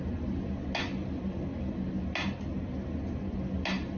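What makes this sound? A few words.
metronome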